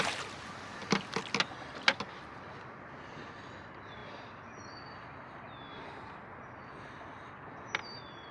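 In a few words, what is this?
water splashing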